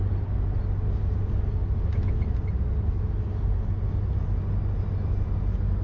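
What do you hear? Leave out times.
Scania V8 530S truck's V8 diesel engine running steadily under way, a constant low drone with road noise, heard from the cab.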